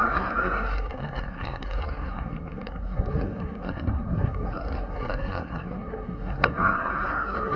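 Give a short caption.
Wind buffeting the microphone over tyre and street noise while riding a bicycle.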